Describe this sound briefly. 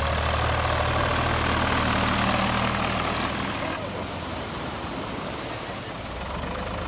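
Same 603 4WD tractor's three-cylinder diesel engine running while pushing a fishing boat and driving on sand.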